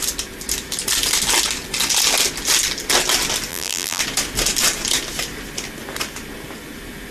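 Foil wrapper of a Yu-Gi-Oh booster pack torn open and crinkled by hand as the cards are pulled out: a run of irregular crackles that thins out near the end.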